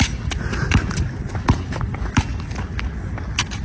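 Basketball dribbled on an outdoor asphalt court: a sharp bounce about every three-quarters of a second, with a few fainter knocks in between.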